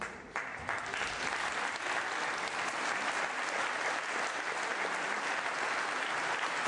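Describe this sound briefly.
Audience applauding.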